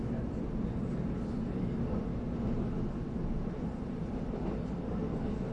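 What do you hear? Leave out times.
Steady running noise inside the cabin of the EMU713+EMU714 electric multiple-unit local train under way: a continuous low rumble that holds an even level.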